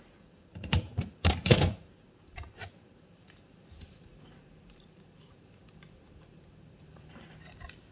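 Food packaging handled by hand: a burst of sharp crackling clicks about half a second in, lasting about a second, then a few scattered faint clicks.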